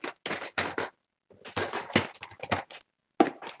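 Small objects being handled and set down on a table: a string of short knocks and rustles, with two brief pauses.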